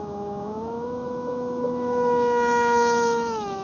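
Electric motor and propeller of a small foam RC stunt plane whining in flight. The pitch rises at the start, holds steady while it gets louder, then drops and fades about three and a half seconds in.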